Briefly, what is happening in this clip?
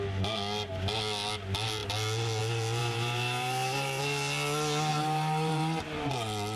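Trabant 601 rally car's two-stroke two-cylinder engine running hard at high revs.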